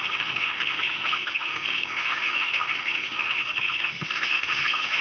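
Hot oil sizzling steadily with small pops around a whole chicken deep-frying in a pot.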